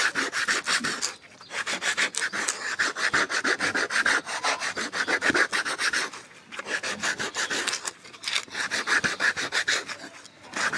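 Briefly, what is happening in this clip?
Sandpaper wrapped on a wooden block rubbed rapidly back and forth against the edge of a homemade sanding disc.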